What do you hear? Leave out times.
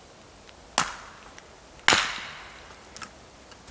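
Axe splitting spruce wood on a stump chopping block.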